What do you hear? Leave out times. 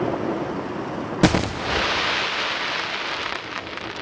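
Bruscella Fireworks aerial shells bursting in quick succession.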